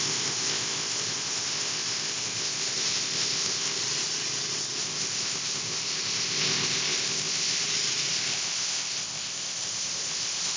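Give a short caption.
Steady, loud hiss of a KM Crackjet II hot compressed-air lance blasting into an asphalt crack to clean and dry it, with the steady drone of the running machinery underneath.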